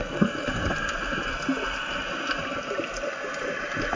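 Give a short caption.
Underwater sound picked up by a freediver's GoPro.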